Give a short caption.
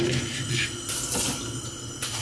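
Chunks of raw beef for soup dropped one after another into a pot of cold water: several irregular plops and splashes.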